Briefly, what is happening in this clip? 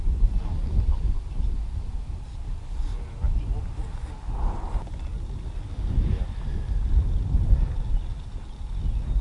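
Wind buffeting the microphone: a deep, gusty rumble that rises and falls unevenly, with faint indistinct voices under it.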